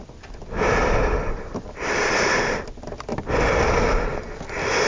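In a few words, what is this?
breathing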